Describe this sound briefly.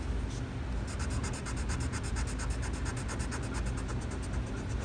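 White colored pencil scratching steadily on art paper in short, repeated strokes as an area is filled in.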